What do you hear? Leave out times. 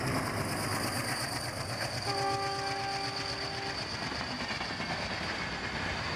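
Diesel-hauled express with LHB coaches passing at speed.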